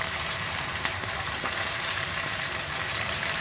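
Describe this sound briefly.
Marinated chicken pieces deep-frying in hot oil in a pan.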